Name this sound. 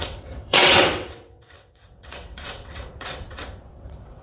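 ratchet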